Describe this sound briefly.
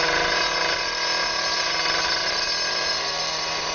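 Two-stroke gas-powered cut-off saw (K-saw) running.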